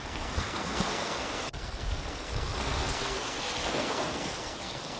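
Steady outdoor wash of sea water and wind, with no distinct events.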